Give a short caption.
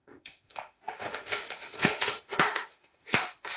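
Packaging being handled and opened by hand.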